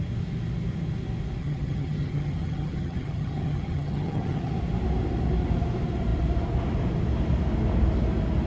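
Low, steady rumble of an IRT subway train (R142/R142A) in the tunnel, slowly growing a little louder, with a faint steady whine in the second half.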